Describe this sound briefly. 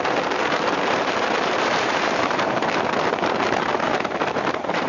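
Chevy prerunner pickup truck's engine accelerating.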